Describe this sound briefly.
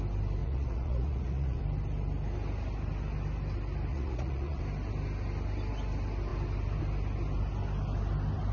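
Diesel engine of a Vögele asphalt paver running steadily at close range.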